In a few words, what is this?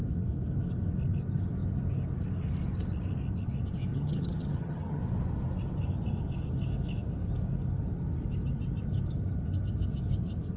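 bird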